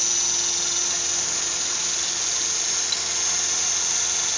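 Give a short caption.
Small radio-controlled helicopter running steadily, its motor and spinning rotor giving a high-pitched whine.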